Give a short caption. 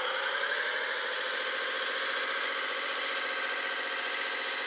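Radio-controlled Liebherr 741 crawler dozer model running as it pushes snow with its blade, giving a steady engine-like drone.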